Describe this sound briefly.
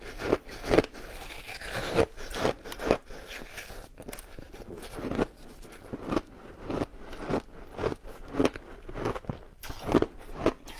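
Close-miked crunching and chewing of a block of frozen shaved ice in the mouth.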